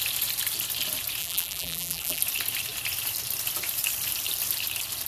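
Ilocos longganisa sausages sizzling in a frying pan with many small crackles, in the last stage of frying as they brown and char slightly. Metal tongs turn them, over a steady low hum.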